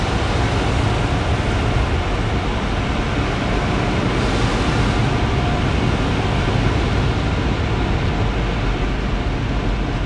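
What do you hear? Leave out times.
Automatic tunnel car wash heard from inside the car.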